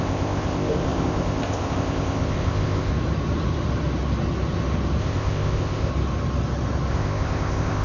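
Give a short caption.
Passenger train running at speed, heard from inside the carriage.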